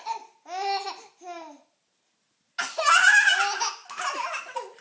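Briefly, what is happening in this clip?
A baby laughing in repeated bursts of giggles and belly laughs.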